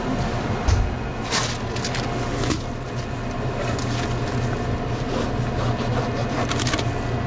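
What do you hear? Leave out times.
Steady hum of a sandwich shop's equipment, with scattered clicks and knocks from food being handled and containers and lids being moved along the sandwich line.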